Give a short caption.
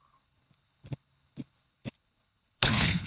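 A single hunting rifle shot from the prone position.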